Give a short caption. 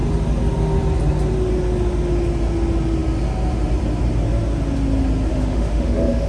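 Link light rail car in motion, heard from inside: a steady rumble of wheels on track.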